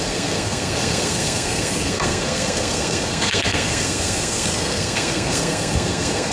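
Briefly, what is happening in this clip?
Snooker shot.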